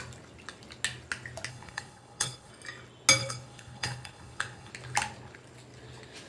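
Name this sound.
utensil in bowl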